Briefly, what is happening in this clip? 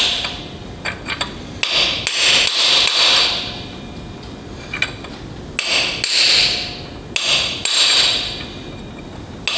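Hammer driving a steel punch against the spindle-nut lock washer of a truck's steer-axle hub, bending its locking tabs over. The strikes come in several quick runs of metal-on-metal taps with short pauses between, each tap with a bright ring.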